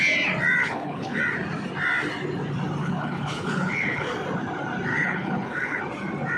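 A bird calling over and over, about eight short calls with gaps between them, over a low steady hum.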